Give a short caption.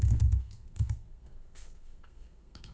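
Typing on a computer keyboard.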